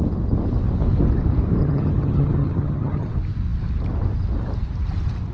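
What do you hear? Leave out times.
Wind blowing across the camera's microphone, a steady low rumble.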